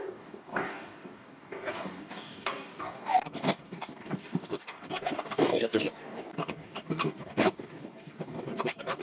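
Lubricated rubber inner tube being stuffed and pushed through the filler hole of a motorcycle fuel tank: irregular rubbing and scraping of rubber on the metal tank, with short knocks and clicks throughout.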